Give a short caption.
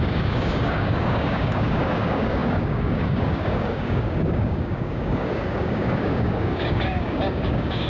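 Airbus A330 jet engines on final approach.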